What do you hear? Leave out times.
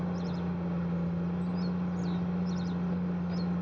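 Large Komatsu crawler bulldozer's diesel engine running steadily under load as it pushes dirt, a loud even drone with a low hum. Small birds chirp repeatedly over it.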